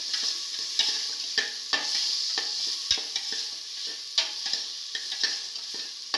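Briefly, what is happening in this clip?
Chopped onion, tomato and ivy gourd sizzling in oil in a pressure cooker while a spoon stirs and scrapes them, its strokes clicking against the metal.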